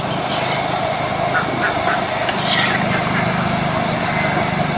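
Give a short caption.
Samosas deep-frying in a large wok of hot oil, a steady sizzle and bubbling as they are stirred with a metal spatula.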